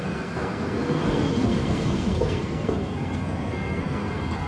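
Tosaden streetcar running along its line, heard from inside the car: a steady rumble of wheels on rail with faint steady whining tones above it, swelling slightly a second or two in.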